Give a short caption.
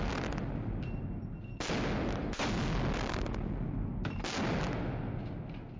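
Desert Eagle .50 AE pistol with a ported muzzle brake firing single shots in an indoor range stall.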